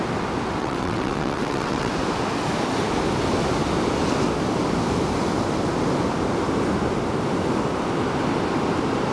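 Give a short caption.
Ocean surf breaking just offshore and washing up a sandy beach, a steady rush with slow gentle swells.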